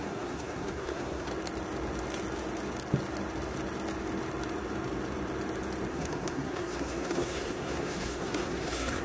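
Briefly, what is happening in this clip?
Salmon fillet sizzling and crackling on aluminium foil in a hot pan, over a steady low hum.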